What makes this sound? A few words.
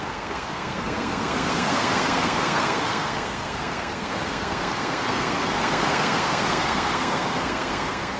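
ship's wake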